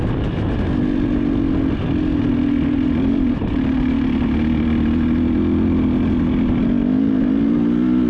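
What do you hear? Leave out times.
Trail motorcycle engine running steadily under load.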